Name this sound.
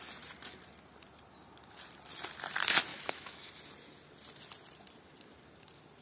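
leaves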